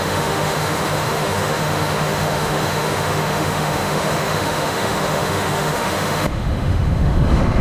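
Industrial pipeline noise: a steady rushing hiss of liquid flowing through a pipe over a low mechanical hum. About six and a half seconds in it changes abruptly to a louder, deeper rumble of a furnace flame blast.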